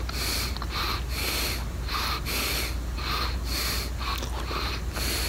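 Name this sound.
chewing gum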